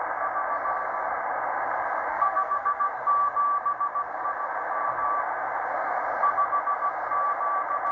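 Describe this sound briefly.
Morse code from the M12 Russian number station, received in upper sideband on a shortwave radio: a steady mid-pitched beep keyed in dots and dashes, sending groups of random letters and numbers with short pauses between groups, over a constant band of static hiss.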